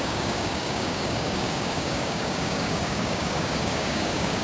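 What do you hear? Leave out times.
Waterfall in a canyon stream: a steady, unbroken rush of falling water.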